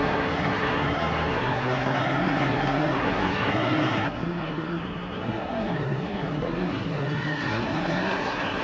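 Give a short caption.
Semi truck's diesel engine idling.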